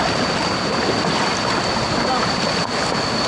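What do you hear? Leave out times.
Stream water rushing steadily, with a thin, steady high-pitched tone above it and a few faint clicks.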